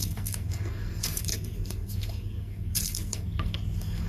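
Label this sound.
knife cutting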